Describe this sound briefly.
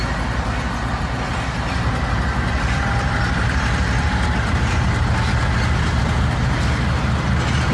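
Diesel locomotive engine running with a steady low drone as the train moves off.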